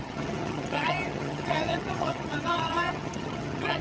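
Steady rush of a fast, shallow mountain river running over rocks and white-water rapids, with voices calling out briefly over it three times.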